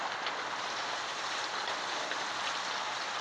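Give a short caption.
Ginger, lemongrass, garlic and shallots frying in hot oil in a wok: a steady sizzling hiss with scattered small pops and crackles. The aromatics are being fried until golden.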